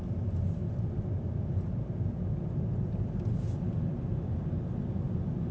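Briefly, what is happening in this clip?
Steady low road rumble of a car driving, heard from inside the cabin.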